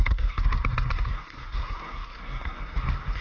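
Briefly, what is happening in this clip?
KTM enduro motorcycle engine running and revving in surges as the bike rides through a flooded, muddy track, with water splashing and gurgling under the wheels.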